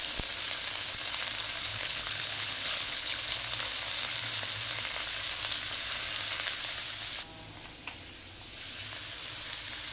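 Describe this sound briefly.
Chopped vegetables with onion and garlic sizzling as they fry in hot oil in a pan, stirred with a perforated metal spatula.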